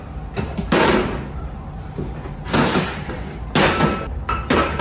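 Three sharp knocks of things set down on a hard surface, about a second in and twice near the end, with a brief rustle between them: household items being handled and put down.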